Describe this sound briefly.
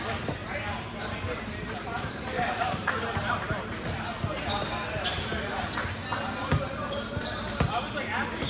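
Indoor volleyball gym din: players' shouts and chatter over repeated slaps of hands hitting the ball and balls bouncing on the court floor.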